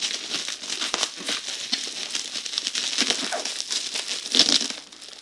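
Bubble wrap and plastic packaging crinkling and crackling as a package is unwrapped by hand, with a louder crackle about four and a half seconds in.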